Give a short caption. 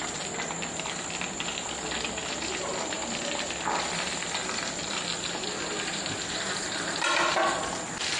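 Flour-coated chicken pieces deep-frying in hot oil: a faint steady sizzle with fine crackling.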